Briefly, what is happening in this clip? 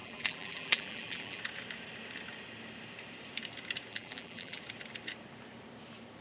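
Metal hand tools and engine parts clinking and rattling in an engine bay: irregular sharp clicks and taps.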